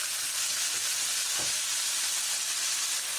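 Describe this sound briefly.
Minced beef and pork frying with onion in a frying pan, a steady even sizzle.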